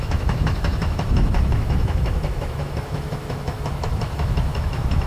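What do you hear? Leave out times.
An engine running steadily, with a high steady whine and a fast, even ticking over a strong low rumble.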